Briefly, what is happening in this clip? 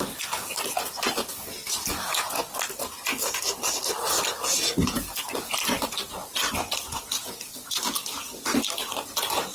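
Two people eating rice and fried vegetables by hand: close-miked chewing with frequent wet mouth smacks and crunches, irregular and continuous, along with fingers working the rice on steel plates.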